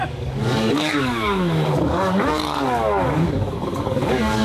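Stand-up jet ski engine revving hard. Its pitch rises and falls several times as the rider throttles up and off, pitching the ski nose-up to try a backflip.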